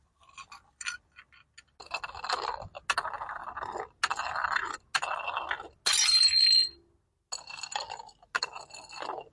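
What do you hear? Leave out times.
Glass bottles filled with gel water beads tumbling down concrete steps, clinking and knocking against the step edges.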